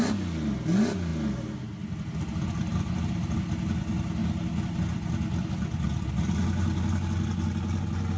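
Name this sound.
car engine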